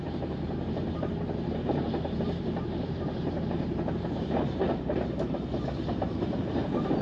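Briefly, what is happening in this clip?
Bulldozer tearing up asphalt: its diesel engine runs steadily under a continuous dense clatter, with a few sharper knocks.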